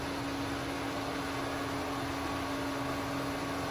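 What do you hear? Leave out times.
Bridgeport vertical milling machine running steadily on its variable-frequency-drive-powered spindle motor.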